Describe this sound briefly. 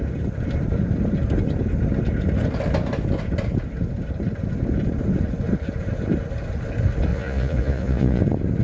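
Steady low wind and road noise on the microphone of a vehicle riding along a road.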